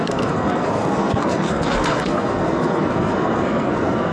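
Steady rush of flowing river water, with a few brief clicks about two seconds in.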